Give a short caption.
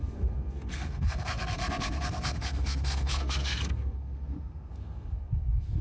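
Wooden pizza peel rasping across the baking stone of an Ooni Koda 16 gas pizza oven as the pizza is jerked off it: a short scrape, a knock.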